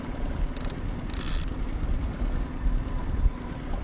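Steady wind on the microphone over a boat motor's low hum, with a short ratcheting buzz from the fishing reel about one and a half seconds in as a hooked, heavy fish takes line against the drag.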